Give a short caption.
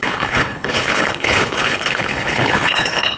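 Kitchen prep sounds: a spoon clinking and scraping in a glass mixing bowl as a mayonnaise mixture is stirred.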